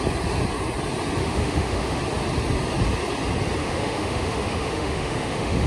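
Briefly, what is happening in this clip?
Fast mountain river rushing over boulders: a steady churn of whitewater, with wind gusting on the microphone.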